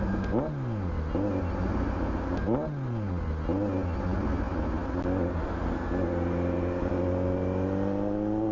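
Kawasaki Z900's inline-four engine through an SC-Project aftermarket exhaust, heard from the rider's seat. It gives two quick revs about two seconds apart, each jumping up in pitch and falling away. Later the note climbs steadily as the bike accelerates in gear.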